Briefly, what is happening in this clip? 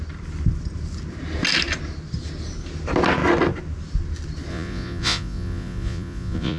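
Small metal screws and parts from a disassembled transistor radio clicking and clinking as they are picked up and set down one at a time on a workbench.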